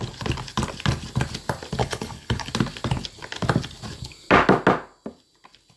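A utensil stirring a thick slime mixture in a plastic tub, clicking and knocking against the sides in a rapid, uneven run. About four and a half seconds in come a few much louder knocks, then the stirring stops briefly before starting again near the end.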